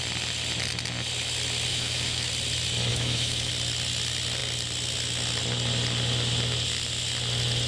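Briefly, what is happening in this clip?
AC TIG welding arc buzzing steadily while tacking an oil-contaminated aluminum casting, with a low hum under a hissing crackle.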